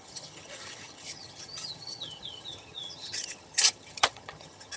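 A sharpened axe bit shaving curls off a stick of wood: a few sharp cutting strokes in the second half, the loudest at the very end. The edge has a thick 25-degree bevel, so the wood bends and splits along the grain instead of slicing cleanly. A bird chirps a quick run of falling notes midway.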